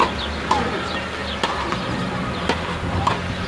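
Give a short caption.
Tennis rally on a hard court.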